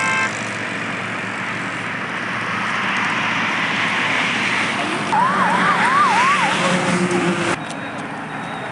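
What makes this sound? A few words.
siren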